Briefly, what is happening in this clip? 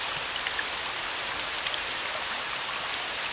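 Steady falling rain: an even hiss with many scattered sharp drop ticks, unchanging throughout.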